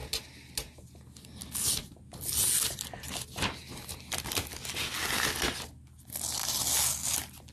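Blue painter's tape being peeled off a sheet of paper in several long ripping pulls, with paper rustling and crinkling between them.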